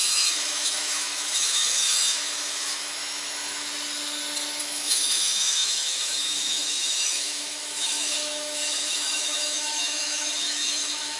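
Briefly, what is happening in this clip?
Angle grinder cutting and grinding steel: a steady motor whine under a loud rasping hiss that swells and eases as the disc is pressed into the metal.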